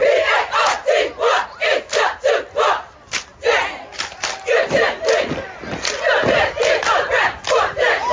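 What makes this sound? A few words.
cheerleaders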